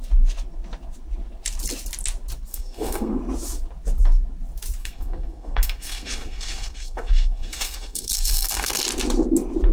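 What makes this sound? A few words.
tissue paper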